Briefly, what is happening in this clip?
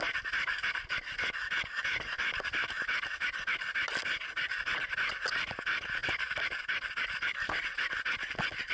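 A dog panting hard and fast right at the microphone, picked up by a camera mounted on its own muzzle, the breaths coming in a quick, steady, unbroken rhythm.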